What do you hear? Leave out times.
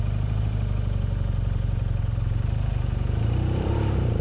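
A few short clicks.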